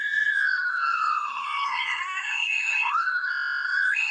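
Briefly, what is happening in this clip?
Wail siren of a SAMU ambulance motorcycle (motolância), sweeping up quickly, holding briefly and sliding slowly down.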